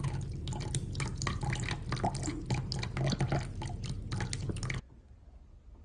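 Water dripping in many irregular, closely spaced drops over a low steady hum; the sound cuts off suddenly about five seconds in.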